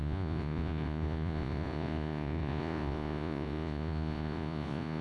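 Steady low rumble of a diesel locomotive running.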